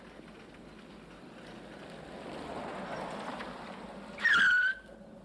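A car approaching, its road noise swelling, then a loud high squeal about half a second long, bending down in pitch, that cuts off abruptly.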